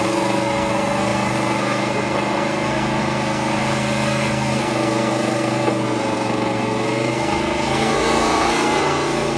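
A classic car's engine held at high, steady revs during a burnout, with its rear tyres spinning and smoking on the road. The engine note shifts slightly about seven and a half seconds in.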